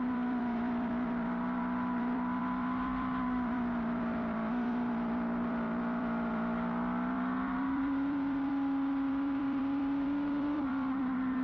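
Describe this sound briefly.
Motorcycle engine running steadily at cruising speed.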